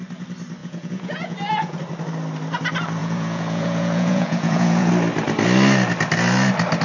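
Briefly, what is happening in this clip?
A quad bike's engine running and growing louder.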